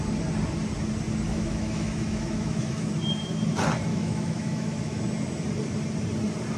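Steady hum of assembly-line machinery and cabinet cooling fans in a factory hall. About three seconds in there is a brief high beep, followed by a single sharp click.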